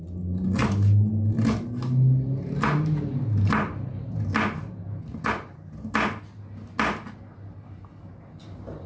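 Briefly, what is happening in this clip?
Kitchen knife chopping a carrot into small cubes on a plastic cutting board.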